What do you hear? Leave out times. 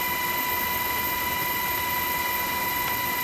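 Steady engine drone and high whine of an aircraft, heard from inside its cabin.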